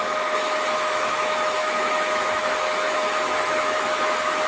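A pair of 120 mm server fans, slightly overvolted at 13.5 V, running at full speed: a steady rush of air with a steady whine. They are held on by a 45 °C bimetallic thermostatic switch that has not yet cooled enough to open its contacts.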